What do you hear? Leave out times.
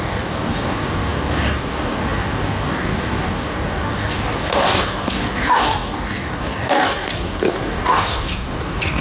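Tennis rally.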